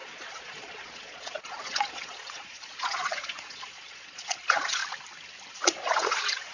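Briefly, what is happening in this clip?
Shallow creek flowing over rocks, with repeated splashes of hands scooping water from it.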